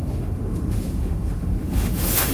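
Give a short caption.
Steady low outdoor rumble.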